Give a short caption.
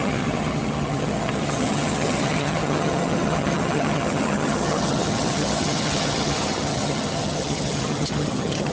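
Ocean surf washing in and out on a pebble beach, swelling and fading, with wind buffeting the microphone.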